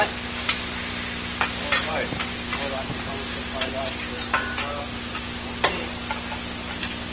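Metal spatula tapping and scraping on a steel teppanyaki griddle while fried rice is worked. The sound is faint, irregular clicks roughly a second apart.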